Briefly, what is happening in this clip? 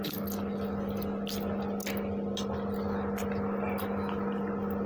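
Close-miked eating of chicken pulao by hand: chewing, lip smacks and rice squished between fingers, in many short clicks. A steady hum runs underneath throughout.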